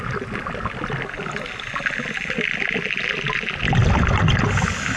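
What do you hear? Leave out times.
Scuba regulator breathing heard underwater.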